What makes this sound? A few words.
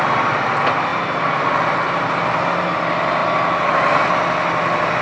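tractor engine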